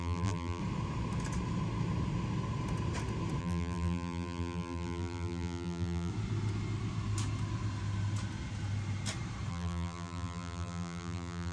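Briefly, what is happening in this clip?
Cabin noise of a Boeing 777-300ER rolling out after landing: a steady low rumble with a steady whine from the GE90 engines.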